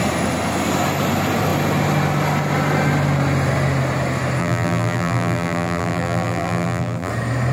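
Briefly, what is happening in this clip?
Diesel engine of a wheel loader running, its pitch going up and down as it is throttled.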